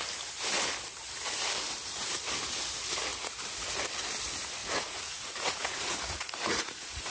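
Footsteps and the rustle of tall grass and leafy branches brushed aside while walking through thick undergrowth, a close, irregular crackling and swishing.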